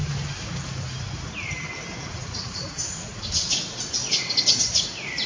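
Wild birds calling: a high whistled note that drops and then levels off, heard three times. A flurry of sharp, very high chirps, the loudest part, comes in the second half.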